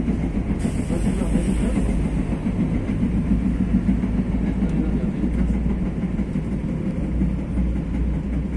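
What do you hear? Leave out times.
TE-90 light rail train running along the track: a steady rumble of wheels on rail.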